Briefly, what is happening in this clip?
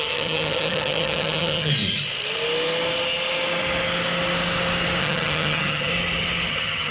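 Angle grinder with a cutoff disc starting up and cutting into a rusted screw.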